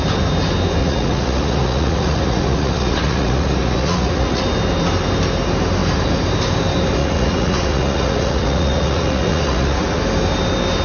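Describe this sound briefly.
Olive oil mill machinery running: a steady loud drone with a constant whine.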